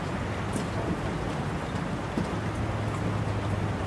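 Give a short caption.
Steady rain falling, with scattered ticks of single drops.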